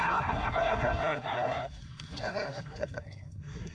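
A man's excited, high-pitched yelling for about two seconds, then shorter calls, as he fights a hooked bass. Water splashes as the fish jumps at the surface.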